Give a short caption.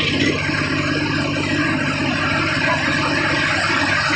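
An engine idling steadily close by.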